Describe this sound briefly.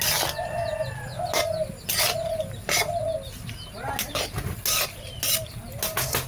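Chickens clucking in long runs of short repeated calls, with small birds chirping now and then.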